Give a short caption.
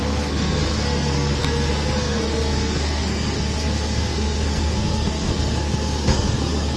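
Diesel engines of loaded tipper trucks running, a steady low drone.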